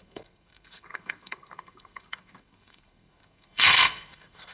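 Light metallic clinks and rattles of a loaded barbell and its plates, then, about four seconds in, a loud sudden rush of noise lasting under half a second.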